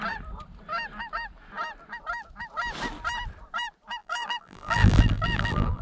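Geese honking: many short, overlapping calls in a quick chatter. About five seconds in, a louder rush of rustling covers them as spruce boughs brush past the microphone.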